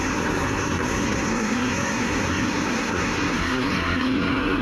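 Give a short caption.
Case backhoe loader's diesel engine running steadily while it digs and loads soil, with a few sharp clanks from the bucket and boom.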